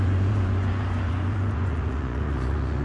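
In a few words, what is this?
engine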